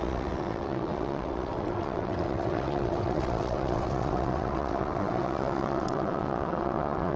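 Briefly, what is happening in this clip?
Airbus A320 jet engines running at taxi power.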